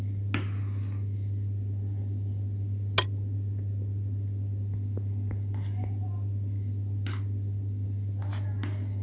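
A metal spoon stirring thick chocolate ganache in a bowl, with several sharp clicks of the spoon against the bowl and soft scraping, over a loud steady low hum. The sound cuts off abruptly near the end.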